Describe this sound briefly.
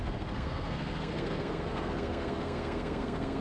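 Helicopter rotor and engine noise, loud and steady, heard from aboard the open-sided cabin.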